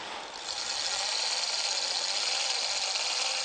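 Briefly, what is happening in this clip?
Heavy conventional reel's drag running as a hooked shark pulls line off.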